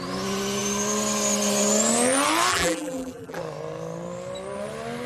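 A car engine revving as it speeds past. Its pitch climbs as it approaches, drops sharply about two and a half seconds in as it passes, then runs on lower and fades.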